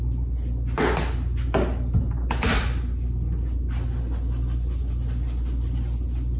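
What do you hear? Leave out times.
Seasoning shakers handled and shaken over pork chops in a stainless steel sink.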